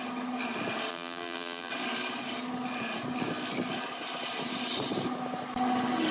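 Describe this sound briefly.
A turning tool cutting a segmented wooden vessel spinning on a Burt wood lathe: a continuous scraping, rasping hiss with frequent small crackles. Under it is a steady hum from the lathe.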